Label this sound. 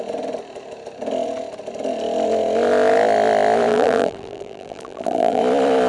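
dirt bike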